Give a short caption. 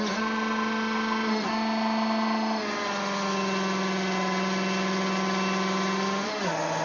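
Electric motor and pump of a hydraulic press running with a steady pitched whine, its pitch sagging slightly during two long pushes as the ram bears down on a stack of cookies.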